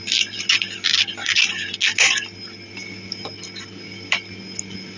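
Scissors snipping through the stiff edge of a banana leaf: a quick run of sharp cuts in the first two and a half seconds, the loudest just after two seconds, then a single click about four seconds in.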